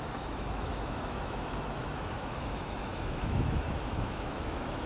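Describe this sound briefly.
Steady rumble of city road traffic.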